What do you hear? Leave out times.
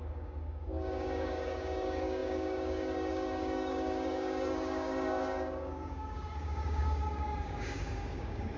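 Horn of a Canadian National GE ES44AC diesel locomotive sounding a short blast.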